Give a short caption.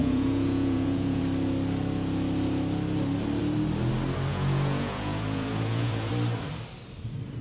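Twin-turbocharged Steve Morris Engines SML racing engine making a dyno pull: it runs steady under load.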